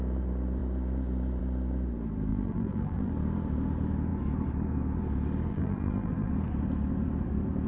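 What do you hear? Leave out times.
Motorcycle engine running at low speed in town traffic, its pitch rising and falling several times as the throttle is opened and closed.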